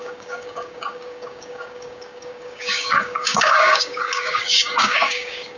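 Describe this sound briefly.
Small metal watchmaker's tools clicking and scraping against the parts of a chronograph movement during assembly.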